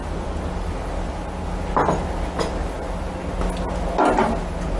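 Small enamelled saucepan knocking and scraping on a metal stovetop plate as it is handled: a sharp knock about two seconds in and a louder short clatter just after four seconds, when the pan is shifted by its handle.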